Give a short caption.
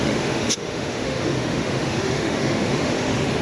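Steady rush of river water.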